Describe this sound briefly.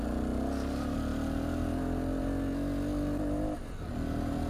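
1998 Arctic Cat 300 ATV's single-cylinder four-stroke engine pulling under throttle while riding.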